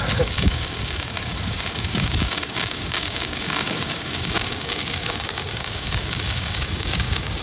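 Handheld spray firework burning with a steady hiss, its sparks crackling with small sharp pops.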